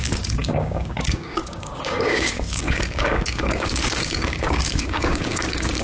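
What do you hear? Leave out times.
Close-miked wet, sticky sounds of a wooden spoon stirring and scraping a moist crab-meat mixture inside a king crab shell, mixed with wet chewing and mouth sounds as spoonfuls are eaten.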